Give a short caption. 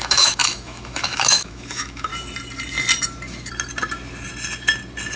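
Stamped steel end cover being worked off a vintage tube-amplifier transformer by hand.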